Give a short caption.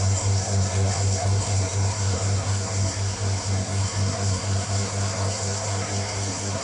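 Petrol-engine-driven milking machine running: the small single-cylinder petrol engine turning the vacuum pump on the vacuum tank.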